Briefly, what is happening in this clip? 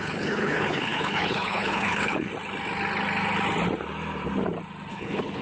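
A vehicle engine running steadily at idle.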